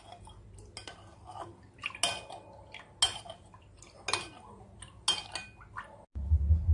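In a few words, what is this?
spoon and bowl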